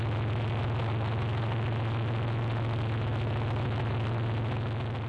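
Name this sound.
engine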